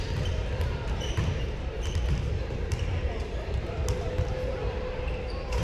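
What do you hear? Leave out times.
Several basketballs bouncing and dribbling on a hardwood gym floor during warm-ups, irregular knocks echoing in the large hall, with short high sneaker squeaks and steady crowd chatter.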